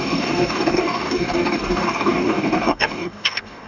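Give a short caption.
Pestle grinding dried herbs, spices and brown sugar in a mortar: a steady gritty rubbing with a few sharp clicks.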